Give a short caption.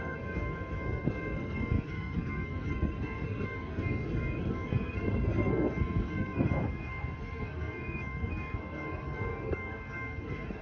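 Level crossing bells ringing steadily over the rumble of Melbourne suburban electric trains on the crossing, with scattered wheel knocks.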